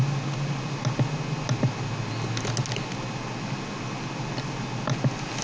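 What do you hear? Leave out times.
Scattered clicks of a computer keyboard and mouse, about a dozen sharp clicks at uneven intervals over a low steady background hum.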